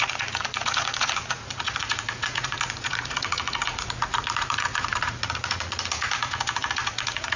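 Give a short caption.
Royal Kludge RK96 mechanical keyboard with brown switches and built-in dampener foam being typed on, with a dampened sound. It starts as fast two-handed typing.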